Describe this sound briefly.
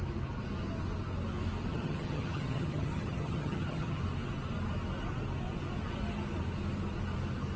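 Steady low drone of a harbour ferry's engines heard from the open deck, with a constant rush of wind and water.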